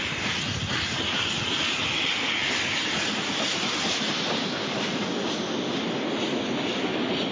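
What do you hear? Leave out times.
Y class 0-6-0 steam locomotive working hard up a steep 1 in 52 grade: rapid, steady chuffing from its exhaust with hiss, and the carriages clattering over the rail joints as the train passes.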